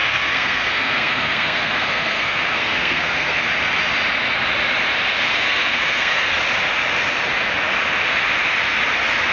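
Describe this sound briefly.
ATR 72-600 twin-turboprop airliner's engines running as it moves along the runway.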